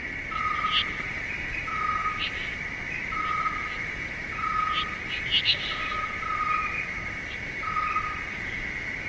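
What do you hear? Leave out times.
A nature ambience: a steady high insect drone.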